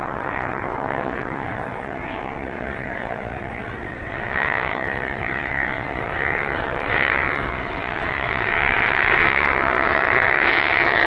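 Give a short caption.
Military jet aircraft engines whining and growing steadily louder as the aircraft approaches.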